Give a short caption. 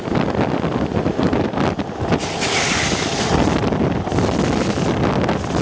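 Wind rushing over the microphone at speed, over the steady rumble of longboard wheels rolling fast on asphalt.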